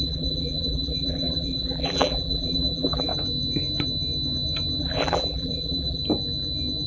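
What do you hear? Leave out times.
Eating by hand at close range: fingers mixing and squishing dhido with chicken curry, with chewing and mouth sounds and a few sharp clicks, over a steady high-pitched whine and a low hum.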